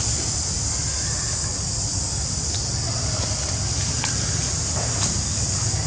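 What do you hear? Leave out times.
Steady high-pitched insect chorus.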